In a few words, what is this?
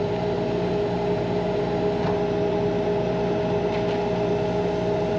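dust collector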